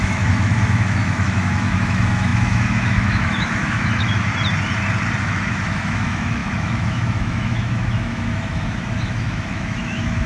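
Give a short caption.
Engines of a John Deere tractor with a mower deck and a ride-on mower running steadily as they cut grass, a drone that eases slightly as they move away.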